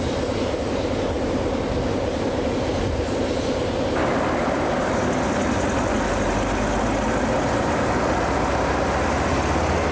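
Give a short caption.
British Rail Class 47 diesel locomotive.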